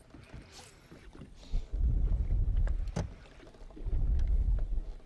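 Wind buffeting a boat-mounted camera's microphone in two gusts of low rumble, each a second or so long, with a sharp click between them.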